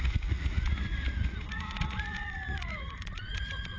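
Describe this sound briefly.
Wind buffeting the microphone over the low rumble of a wing coaster train running at speed. Riders scream again and again in long, held cries that rise and fall.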